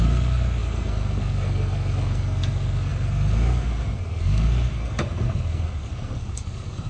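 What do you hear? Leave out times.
Komatsu D20P crawler bulldozer's diesel engine working under load.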